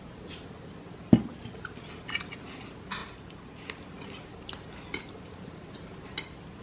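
Knife and fork clinking against a dinner plate in scattered sharp clicks as steak is cut. A single low thump about a second in is the loudest sound.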